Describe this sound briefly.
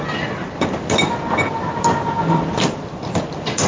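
Close-miked eating sounds: scattered clicks, crunches and lip smacks of someone chewing fried dried fish and rice eaten by hand.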